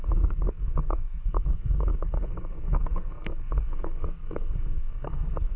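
Motorcycle ride on a rough dirt road: heavy wind buffeting on the microphone over the low rumble of the bike, with many irregular sharp clicks, several a second.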